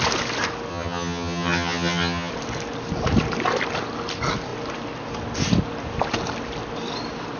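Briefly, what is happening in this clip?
Pool water splashing and sloshing as several golden retrievers paddle and swim.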